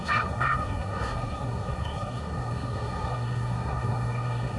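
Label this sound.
turkey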